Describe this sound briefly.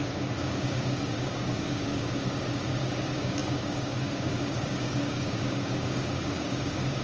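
Steady mechanical hum and whirr of a running kitchen appliance, like a fan, with a low drone beneath it, plus a few faint light ticks.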